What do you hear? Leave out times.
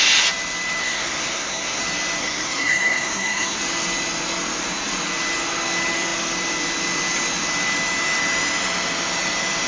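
HVLP paint spray gun with a gravity-feed cup spraying lacquer, its air supply giving a steady whine and hiss.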